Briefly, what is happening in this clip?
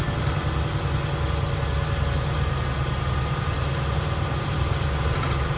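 Cabin sound of a DAF SB4000 city bus with Jonckheere body on the move: its diesel engine runs with a steady low rumble.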